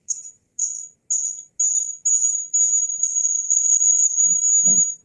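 A high-pitched tone, first in short beeps about twice a second that grow longer and merge into one steady tone, cut off suddenly just after a thump near the end.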